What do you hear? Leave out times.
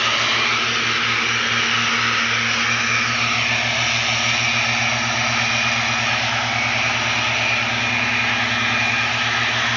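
Backpack mist blowers' small two-stroke engines running steadily, their tones pulsing slowly against each other, with the rush of the fans' air.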